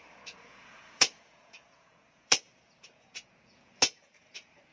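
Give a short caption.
Hand hammer striking red-hot leaf-spring steel held in a pipe jig, folding it into a spring eye.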